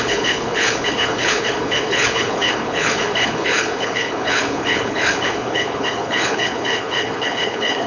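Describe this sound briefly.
Small robot's electric drive motors running under line-following control: a steady whine broken by many irregular clicks as the motors are switched on and off a few steps at a time.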